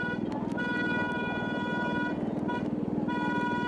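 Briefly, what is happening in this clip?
Horn of a miniature ride-on train sounding a single-note long, long, short, long signal, the pattern of a railroad crossing signal, over the steady running of the train's small engine.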